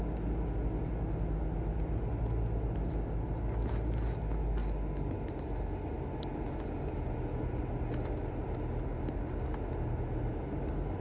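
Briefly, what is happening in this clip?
Bus running along a road, heard from inside.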